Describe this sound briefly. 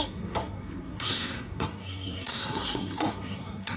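Raw meatball mixture of ground beef and pork being mixed by hand in a plastic bowl.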